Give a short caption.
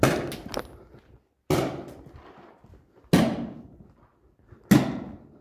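Paintball markers firing single echoing shots at irregular intervals.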